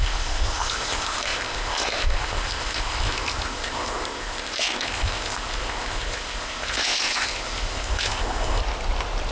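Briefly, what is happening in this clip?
Water splashing in irregular bursts as a hooked brown trout thrashes at the surface and is drawn into a landing net.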